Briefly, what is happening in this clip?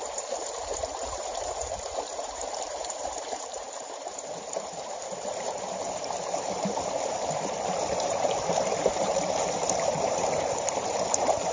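Small mountain stream flowing over rocks.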